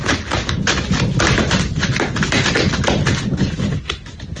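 A deck of tarot cards being shuffled by hand, a run of quick, irregular snaps and flicks as the cards slide and tap against each other.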